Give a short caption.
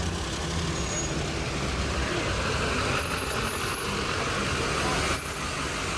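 Engine of a Chevrolet Silverado dually pickup running at low speed as it rolls slowly past towing a loaded car trailer: a steady low vehicle sound.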